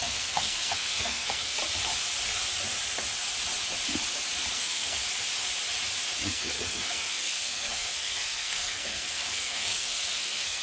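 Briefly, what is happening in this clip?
Ground Hungarian sausage meat sizzling steadily as it fries in a pan.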